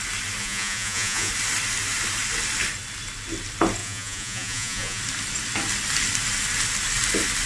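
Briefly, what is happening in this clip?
Shredded cabbage, carrot, prawns and chicken sizzling quietly in a flat nonstick pan as a wooden spatula stirs and tosses them, with a few brief scrapes of the spatula on the pan.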